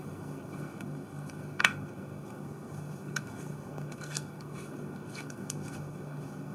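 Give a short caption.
A handful of short, sharp clicks and taps from a clip-on phone camera lens and its clip being handled.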